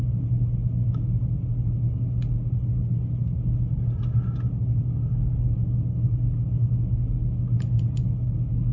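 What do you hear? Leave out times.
Steady low electrical hum with a few faint, light clicks from wooden craft sticks being handled against a plastic eye and resin cup.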